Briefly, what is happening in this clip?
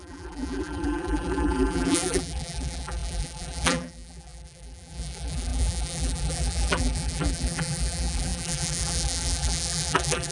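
Rail-car toilet on an LIRR M3 train being flushed.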